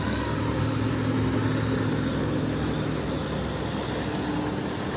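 John Deere W70 combine harvester running at close range while cutting and threshing a crop: a steady engine drone under a broad hiss from the header and threshing works.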